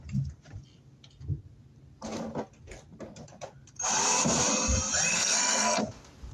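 Cordless drill/driver driving the mounting screws of an electrical receptacle into its metal box: a short spurt a little over two seconds in, then a louder run of about two seconds near the end that stops sharply.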